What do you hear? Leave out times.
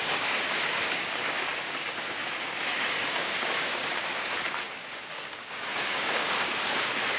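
Heavy hail mixed with rain pelting down on the yard, a dense and steady clatter.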